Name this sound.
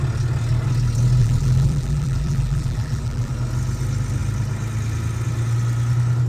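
engine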